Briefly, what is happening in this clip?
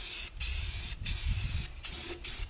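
Aerosol spray paint can hissing as paint is sprayed onto a steel excavator ripper, in spurts broken by many brief pauses. Low rumbles and thumps come and go underneath.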